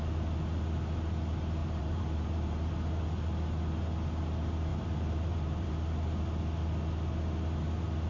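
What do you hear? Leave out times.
Single-engine light aircraft's piston engine and propeller running steadily in cruise flight, a constant low drone with rushing air noise over it.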